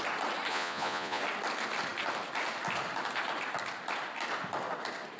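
Audience applauding, the clapping dying down near the end.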